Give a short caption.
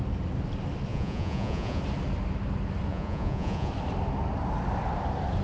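Steady wind rumbling on the microphone over a constant rushing wash like sea surf, with no distinct events.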